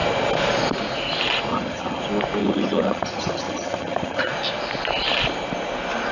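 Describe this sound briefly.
Rainforest insects droning in a steady, high, even tone.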